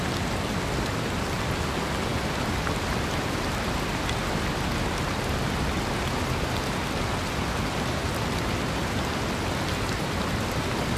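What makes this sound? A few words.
rain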